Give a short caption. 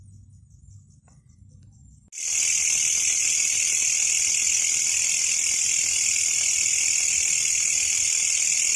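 Katydid singing very close.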